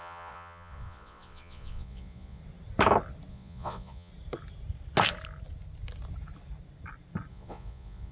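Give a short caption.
A long knife cutting through a watermelon on a wooden plank: a series of sharp knocks and thunks as the blade chops through the rind and strikes the wood, with quieter clicks and handling of the melon halves in between.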